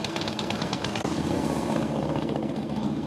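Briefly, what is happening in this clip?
Motorcycle engine running with a steady low rumble.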